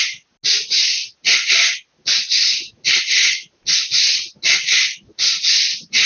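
Forceful, audible breaths in Khanda Pranayama, each breath split into two quick strokes. About nine of these two-part breaths come at a little over one a second, and the last one is shorter.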